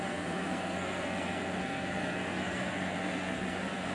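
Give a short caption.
Train engine idling at a station: a steady, unchanging hum that holds the same pitch throughout.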